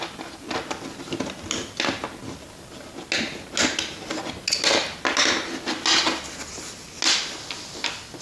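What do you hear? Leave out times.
The moving parts of a homemade wooden busy board being handled: clicks, knocks and rattles of blocks, latches and switches.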